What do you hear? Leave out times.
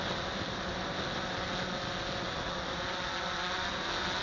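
DJI Phantom 1 quadcopter's electric motors and propellers whining steadily, heard up close from a camera mounted on the drone itself.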